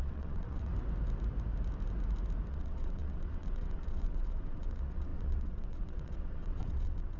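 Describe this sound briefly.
Steady low rumble of a car driving along a tarmac road: engine and tyre noise at an even cruising speed.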